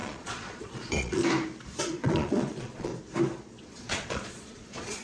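Metal spoon clinking and scraping against a glass beer mug as chili sauce is dabbed onto its rim: several short, light clinks spread over a few seconds.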